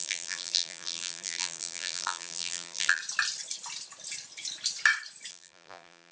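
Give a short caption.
Water running from a kitchen tap.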